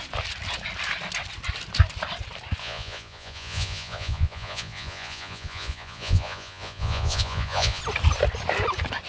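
A litter of puppies scuffling and playing on pavement: many small irregular clicks and taps of paws and claws, a few faint high squeaks, and low bumps.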